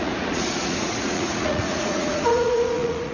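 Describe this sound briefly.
New York City subway car standing at a station with its doors open, a steady hum of the car and platform all through.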